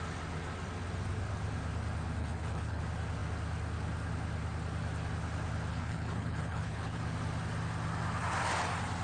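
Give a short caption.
Steady engine hum and road noise inside a moving truck's cab.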